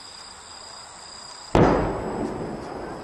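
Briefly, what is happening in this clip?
An aerial firework shell is fired from its mortar.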